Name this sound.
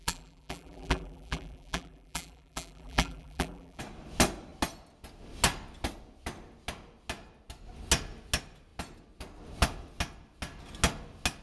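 power hammer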